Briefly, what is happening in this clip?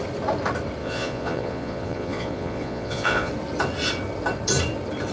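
Dishes and cutlery clinking: scattered sharp clinks and knocks.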